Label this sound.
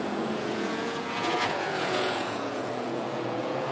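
race car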